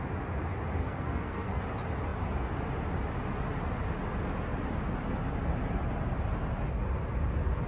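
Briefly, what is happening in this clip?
Steady rushing cabin noise of an Airbus A320 in flight: airflow and engine drone.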